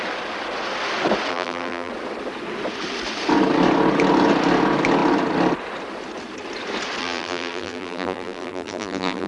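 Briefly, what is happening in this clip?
Sea and wind on a sailing ship under way: a steady rush of wind and water.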